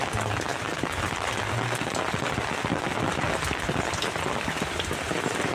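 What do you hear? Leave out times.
Steady rain falling, with many separate drop hits sounding close by throughout.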